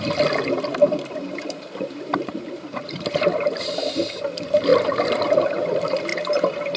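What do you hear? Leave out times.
Scuba diver breathing through a regulator underwater.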